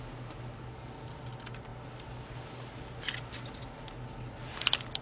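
Small clicks and crackles of plastic food packaging and a small plastic cup being handled at the table, sparse at first, then a quick cluster of sharper clicks near the end, over a faint steady low hum.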